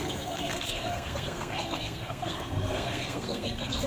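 Chickens clucking faintly in the background, with a couple of light clicks early on as sea urchins are picked out of a metal bowl.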